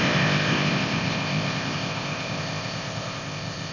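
A motor vehicle on the road, its engine and tyre noise fading steadily as it moves away, over a steady low engine hum.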